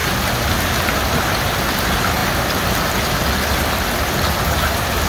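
Steady rain falling, an even hiss with no distinct drops standing out.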